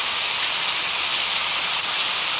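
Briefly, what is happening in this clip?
Steady rain falling, an even, unbroken patter, with a few single louder drop hits standing out now and then.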